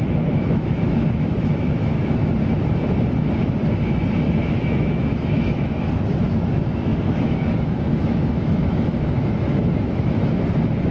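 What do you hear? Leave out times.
Steady running noise inside a Tokaido Shinkansen N700-series passenger car at speed: a continuous low rumble of the train on the track.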